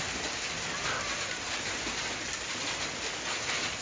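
Heavy rain mixed with hail pouring down in a steady, dense hiss, with faint scattered taps of stones striking.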